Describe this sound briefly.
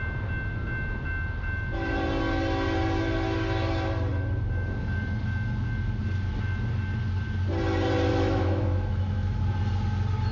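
A Canadian National diesel freight locomotive's air horn sounds three blasts as the train approaches.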